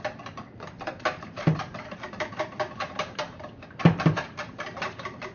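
A wire whisk beating eggs in a plastic bowl: rapid, even clicking strokes as the wires rattle against the bowl's sides, with a louder knock about four seconds in.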